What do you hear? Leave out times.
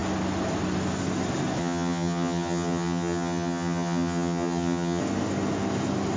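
Caterpillar 330B hydraulic excavator's diesel engine running steadily under load while its demolition grapple works a brick wall, with scattered crunching and clattering of breaking masonry.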